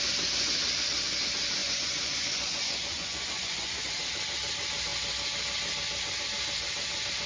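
Wheat seed pouring from an auger spout into a grain drill's seed box: a steady hiss of falling seed over an engine running steadily to drive the auger. The hiss eases a little about two and a half seconds in.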